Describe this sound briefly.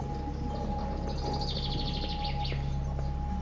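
Ambient outdoor soundscape: a steady low hum and a faint steady tone.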